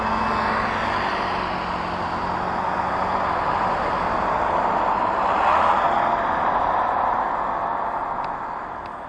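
Road traffic: cars passing close by, their engines and tyre noise on the asphalt swelling and fading, loudest about five and a half seconds in and dying away near the end.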